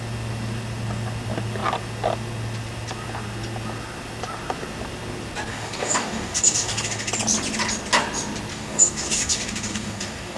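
Hummingbirds chittering: quick runs of high, thin chips, busiest from about five and a half seconds in, over a steady low hum.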